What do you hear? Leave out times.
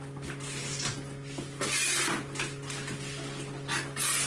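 Packaging being handled during a laptop unboxing.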